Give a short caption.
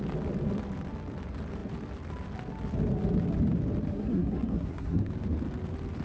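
Storm: a steady rush of heavy rain.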